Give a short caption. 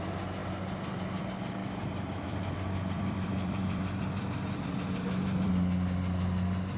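Tracked Kubota rice combine harvester running steadily while harvesting: a steady engine hum under the noise of its working machinery.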